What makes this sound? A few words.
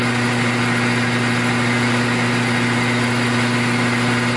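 milling machine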